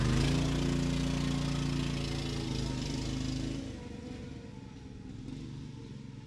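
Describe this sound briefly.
212cc single-cylinder mini bike engine idling.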